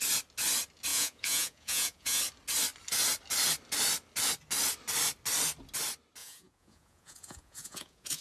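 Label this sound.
sandpaper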